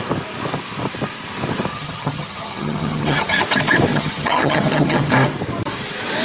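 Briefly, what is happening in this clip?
DeWalt 20V cordless driver running in short bursts, driving screws through steel corner brackets into timber.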